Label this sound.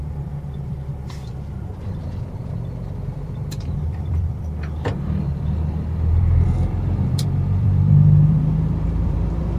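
truck engine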